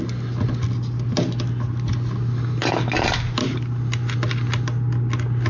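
Scattered light clicks and taps of copper wire and a plastic wall receptacle being handled as the hot wire is hooked onto the receptacle's brass screw terminal, with a short cluster of louder ticks and rustling about halfway through.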